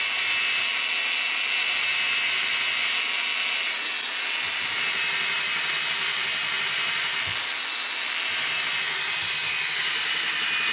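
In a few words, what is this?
belt sander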